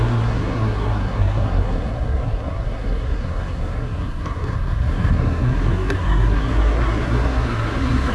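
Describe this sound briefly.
Motorcycle engine running at road speed under heavy wind rumble, its pitch rising and falling with the throttle through the bends.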